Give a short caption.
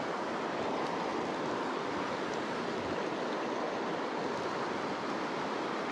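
Steady rush of a fast mountain creek running over riffles and rocks.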